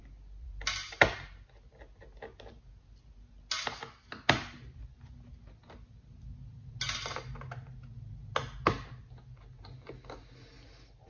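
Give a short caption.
Scattered clicks, taps and knocks of an aluminium MacBook Air being turned over and set down and of small screwdrivers being picked up and put down around it, with quiet stretches between.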